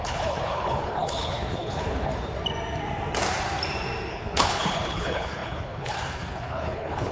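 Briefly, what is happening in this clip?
Doubles badminton rally: sharp racket strikes on the shuttlecock at irregular intervals, with sneakers squeaking on the court floor, echoing in a large hall.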